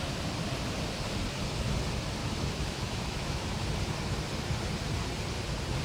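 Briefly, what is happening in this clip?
A large waterfall in full flow: heavy water pouring down and crashing into its plunge pool, a dense, steady rushing noise with a deep rumble underneath.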